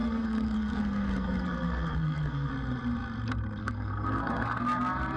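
A motor hum that falls steadily in pitch for about three seconds, then rises again near the end, over a low wind rumble.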